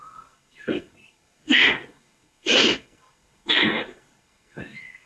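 A woman's short, forceful exhalations, about one a second, in time with the reps of cross-body mountain climbers.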